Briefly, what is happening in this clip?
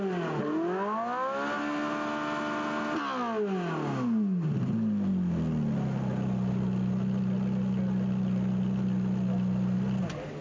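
Supercar engines of a Ferrari 458 Italia (V8) and a Lamborghini Huracán (V10) revved at a standstill.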